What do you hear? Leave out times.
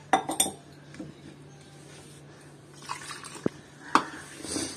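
A cup and bowl clinking and knocking as water is poured in over flour and curd for dosa batter. Irregular sharp clinks.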